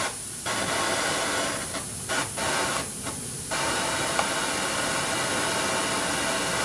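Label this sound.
gas torch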